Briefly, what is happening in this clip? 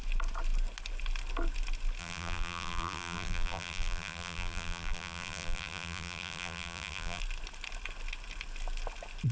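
Underwater ambience: a steady low rumble of moving water with many faint scattered clicks and crackles.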